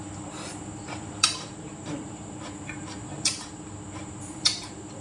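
Eating sounds: a spoon and chopsticks clicking sharply against the dishes three times, with fainter ticks and chewing, over a steady low hum.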